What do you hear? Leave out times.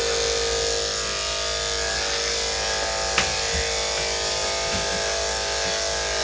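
Electric dog-grooming clippers running steadily as they trim the coat.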